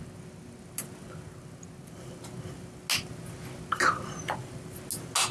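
Sharp slaps and claps of hands striking together during sign language, about seven scattered hits, the loudest about two and a half seconds in and again near the end.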